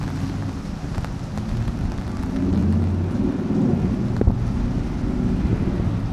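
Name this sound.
rain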